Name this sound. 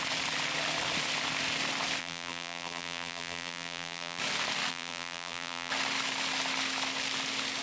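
engine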